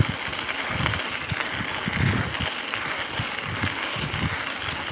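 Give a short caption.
Mountain bike rolling along a dirt single-track trail: a steady rustling hiss of the tyres on the ground.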